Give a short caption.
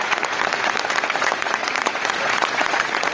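Concert audience applauding, a dense, steady mass of clapping.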